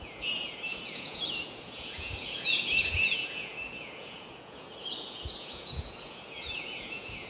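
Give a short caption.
Morning chorus of several songbirds singing and calling from the trees, many short, high chirping and trilling phrases overlapping one another.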